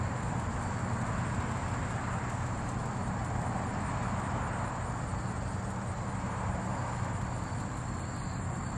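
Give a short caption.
A steady high-pitched insect trill.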